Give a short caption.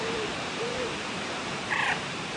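A bird cooing.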